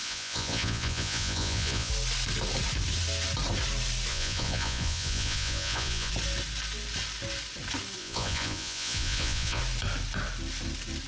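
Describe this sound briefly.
Fried rice sizzling in a stainless steel pan while it is stirred and turned with a metal slotted spoon, which scrapes and clinks against the pan many times.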